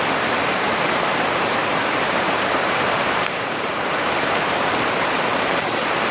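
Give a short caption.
Steady rain falling on lotus leaves and grass.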